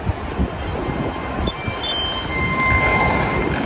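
Outdoor urban ambience: a low, uneven rumble with a steady noisy background and a few faint, thin high-pitched squeals about halfway through.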